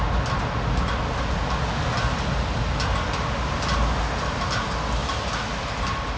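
Steady heavy rain, with many sharp drops tapping on a nearby surface.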